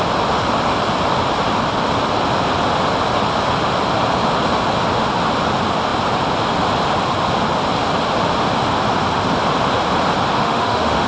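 Fast whitewater river rapids rushing steadily, a dense even wash of water noise. Near the end it drops suddenly to a quieter level.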